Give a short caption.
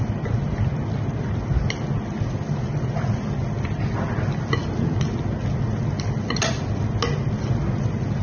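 Gloved hands mixing raw prawns with spices in a glass bowl: scattered light clicks and knocks against the bowl.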